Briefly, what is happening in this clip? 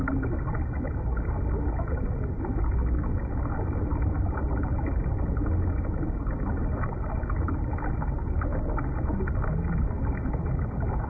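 Shallow river water running and rippling over stones, a steady flowing noise with faint crackles.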